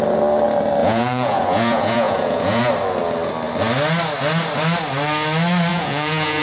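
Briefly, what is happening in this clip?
Two-stroke top-handle chainsaw (Newest 258) with a new Husqvarna chain cutting into an old teak root.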